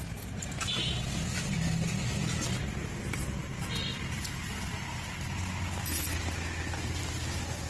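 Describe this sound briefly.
A steady low rumble with a few light knocks of a clay lid and ladle against a clay cooking pot.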